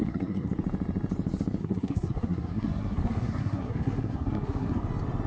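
Royal Enfield motorcycle running at a steady cruising speed, heard from on the bike, its exhaust beat a fast, even pulse.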